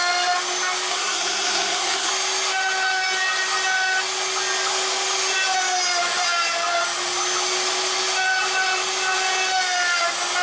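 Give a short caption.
Pilot Pro CNC router running steadily, its spindle whining as a V-bit carves letters into plywood. The pitch wavers slightly up and down as the cut goes on.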